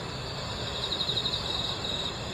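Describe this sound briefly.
Crickets singing in a steady chorus of high-pitched trilling.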